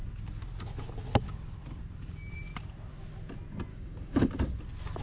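Inside a pickup truck's cabin: the truck rolling slowly with a steady low engine and road rumble. A single sharp click comes about one and a half seconds in, a brief faint high tone a second later, and a few soft knocks near the end.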